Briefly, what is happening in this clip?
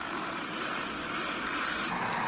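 Dirt bike engines running on an indoor arena dirt track, heard as a steady, echoing drone from several bikes at once.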